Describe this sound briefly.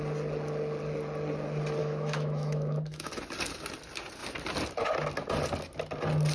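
Thermal tattoo stencil copier's feed motor running with a steady hum as it draws the stencil sheet through, working normally after a factory reset.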